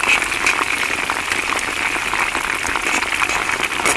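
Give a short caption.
Spiced chicken pieces deep-frying in hot oil in a steel wok: a steady, dense sizzle of many fine crackles.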